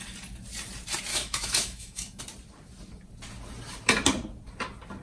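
Rustling and light clicking as the bassinet's mesh-covered hard-plastic basket is handled and worked into its wooden stand, with a louder burst of knocks and rustling about three and a half seconds in.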